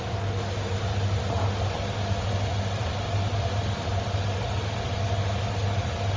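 A steady low hum with a faint steady tone above it, over an even hiss, unchanging throughout.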